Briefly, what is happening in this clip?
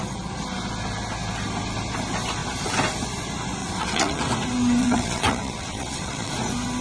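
Caterpillar hydraulic excavator's diesel engine running steadily while the bucket digs into gravel, with scattered knocks and scrapes of stones.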